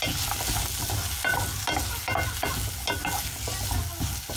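Carrot and radish chunks sizzling in hot oil in a ceramic-coated pot, with a steady hiss, while a wooden spatula stirs them and knocks against the pot and vegetables about eight to ten times.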